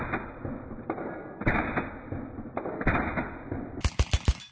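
Hatsan Sortie .22 (5.5 mm) semi-automatic PCP air pistol firing: three loud shots about half a second, one and a half, and three seconds in, each with a short rushing tail, and fainter clicks between them. Near the end comes a quick run of four or five sharp clicks.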